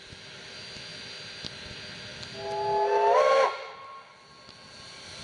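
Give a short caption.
Steam locomotive Ww 644 (a New Zealand Railways Ww-class tank engine) hissing steadily as it vents steam.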